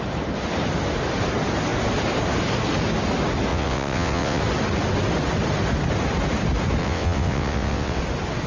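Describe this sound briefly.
Ocean surf breaking and washing over rocks, with wind buffeting the microphone.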